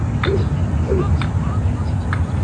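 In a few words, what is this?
ticking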